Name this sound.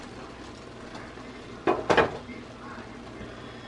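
pot lid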